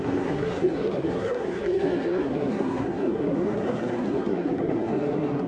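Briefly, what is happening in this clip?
Double-stack container train cars rolling past close by: a loud, steady rumble and rattle of steel wheels on the rails, with a constant ringing tone underneath.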